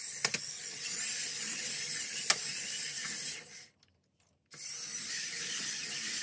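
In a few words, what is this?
toy car motor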